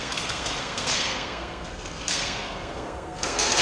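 Airsoft guns firing in a large echoing hall: scattered shots with long echoes, then a quick string of sharp shots near the end.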